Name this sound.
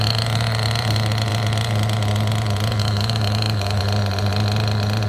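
nitro RC engine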